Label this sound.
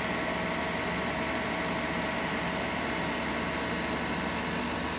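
diesel engine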